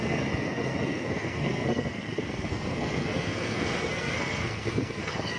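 Motorcycle tricycle (motorcycle with sidecar) engine running steadily while being ridden, mixed with rumbling wind noise.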